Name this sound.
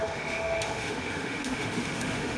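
air blower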